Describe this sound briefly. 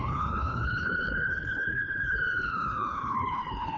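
Emergency vehicle siren drawing closer and growing louder.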